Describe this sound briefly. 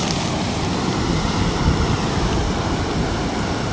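Water rushing out of a dam's gates in a steady roar of churning white water, with wind buffeting the microphone.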